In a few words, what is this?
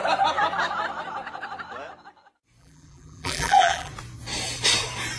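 laughter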